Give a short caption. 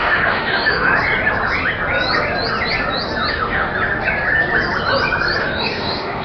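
Many white-rumped shamas singing at once: a dense, unbroken chorus of quick chirps and whistled phrases overlapping one another.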